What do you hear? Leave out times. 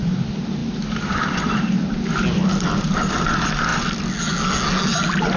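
Spincast fishing reel being cranked to reel in line: a soft, steady whirring.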